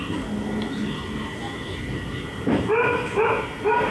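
A neighbour's dog barking: a quick run of four short, high yaps starting in the second half, after a faint quiet stretch.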